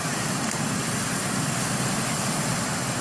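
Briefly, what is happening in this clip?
Steady outdoor background noise, a low rumble under a hiss.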